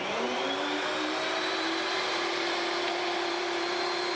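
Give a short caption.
Table-mounted router starting up.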